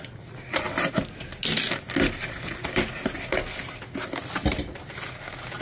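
Utility knife slitting the packing tape on a cardboard box, then the tape tearing and the cardboard flaps being pulled open: a string of short rips and scrapes, loudest about two seconds in, followed by softer rustling of cardboard.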